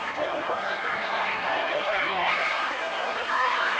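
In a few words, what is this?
crowd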